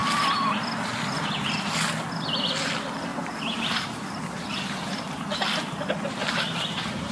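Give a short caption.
Footsteps walking through grass, with scattered soft clicks and knocks, over quiet outdoor background sound.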